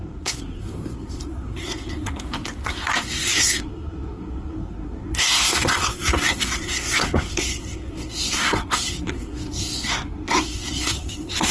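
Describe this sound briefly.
Paper being handled: a kraft paper envelope opened and its sticker sheets and paper cards slid out and leafed through, rustling and tearing in irregular stretches with several sharp clicks along the way.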